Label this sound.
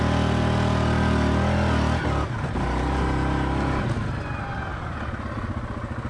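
ATV engine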